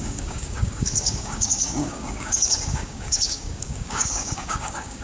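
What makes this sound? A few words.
dog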